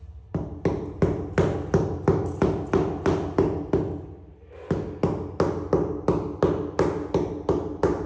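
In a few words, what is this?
hammer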